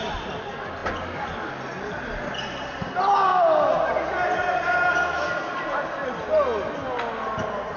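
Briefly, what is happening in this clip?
Basketball being dribbled and bounced on an indoor court in a large, echoing hall.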